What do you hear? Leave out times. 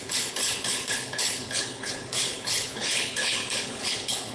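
Pestle grinding spices in a stone mortar (cobek and ulekan).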